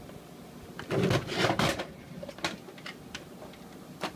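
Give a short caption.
Light knocks and clatter from a cat nosing and pawing at a small box-shaped cat coin bank on a wooden floor.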